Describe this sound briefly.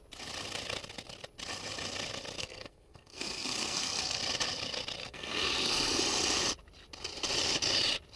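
Turning tool cutting the outside of a spinning silver maple bowl blank on a wood lathe: a loud shearing scrape, with a whistling tone that slides down in pitch as the tool sweeps across in several of the passes.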